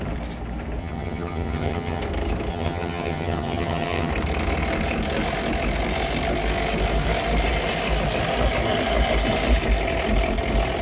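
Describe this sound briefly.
Electric motor and gear drive of a 1936 O scale model steam locomotive built from a cast kit, running along the track with a steady whirring grind of gears.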